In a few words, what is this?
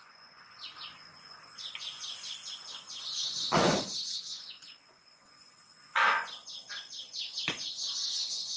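animal call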